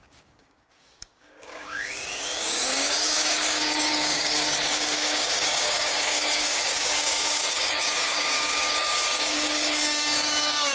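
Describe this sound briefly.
A few faint clicks.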